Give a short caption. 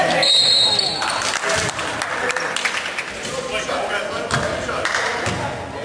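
A basketball bouncing on a hardwood gym floor as it is dribbled, with voices from the crowd and players going on throughout.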